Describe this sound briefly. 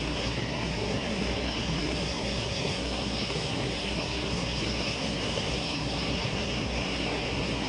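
Steady drone of a passenger ferry underway: engine hum mixed with the rush of wind and water.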